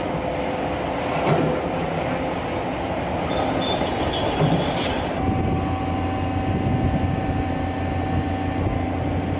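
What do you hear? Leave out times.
Cat 336 Next Generation hydraulic excavator working: its diesel engine runs steadily under load while its steel tracks clank and squeal as it travels.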